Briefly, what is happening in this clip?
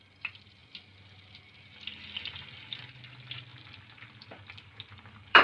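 Beaten eggs poured into a hot oiled frying pan: a few small clinks.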